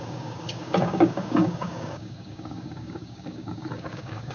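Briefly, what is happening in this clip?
Cod heads simmering in liquid in a frying pan.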